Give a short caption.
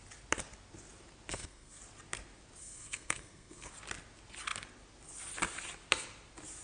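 Tarot and oracle cards being gathered up by hand off a table: a string of light taps and clicks with short papery slides as the cards are picked up and stacked.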